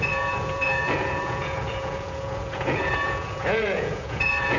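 Steady low rumble of a steam locomotive standing in a roundhouse, with steam escaping. Held tones come and go over it, and a short tone rises and falls about three and a half seconds in.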